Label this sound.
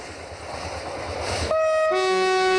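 train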